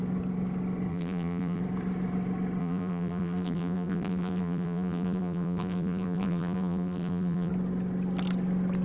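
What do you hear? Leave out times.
A boat's motor running steadily as a low, even hum, with faint small splashes and ticks of water against the hull.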